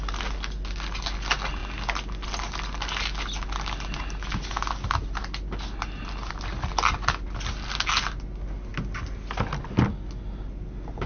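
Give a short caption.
Foil trading-card packs being handled.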